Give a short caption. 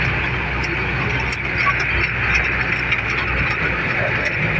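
Steady rushing noise of riding along a road in a strong wind: wind on the microphone over a moving vehicle's running noise, with a few sharp rattling knocks.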